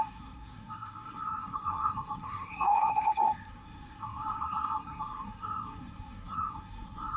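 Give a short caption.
Zebra dove (perkutut) singing: six loud, short trilled coos spaced through the stretch, with softer rising-and-falling notes chirped between them.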